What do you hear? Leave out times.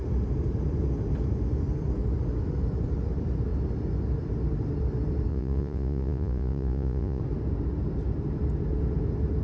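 Steady low rumble of airflow and engine noise inside the cabin of an Airbus A220-300 on final approach, heard from a window seat beside the wing-mounted Pratt & Whitney PW1500G geared turbofan.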